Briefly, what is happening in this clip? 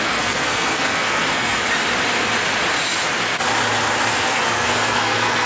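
Logging truck's diesel engine running with a steady low hum over a constant wash of road noise.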